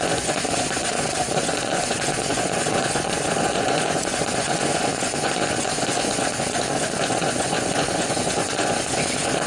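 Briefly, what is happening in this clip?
Vintage electric moka pot brewing: a steady hiss of steam with dense sputtering and crackling from the boiling water and percolating coffee, sped up.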